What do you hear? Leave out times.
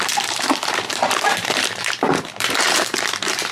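Silver foil bag of a blind-box figure crinkling and crackling as hands work it open, a dense irregular run of crackles.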